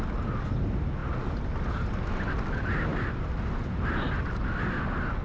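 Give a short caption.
Wind buffeting an action camera's microphone while a mountain bike rolls down a rough trail: a loud, steady rumble with hiss over it.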